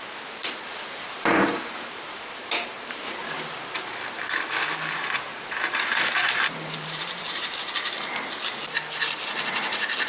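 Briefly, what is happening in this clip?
A small brush scrubbing dirt off the underside of a model car.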